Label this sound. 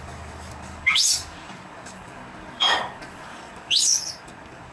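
animal call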